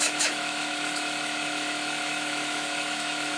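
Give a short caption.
A few light clicks and taps of hand work on metal parts and wiring.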